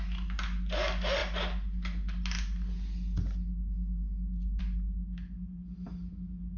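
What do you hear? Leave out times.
Cordless drill/driver working into a shelf board in many short bursts, starting and stopping repeatedly.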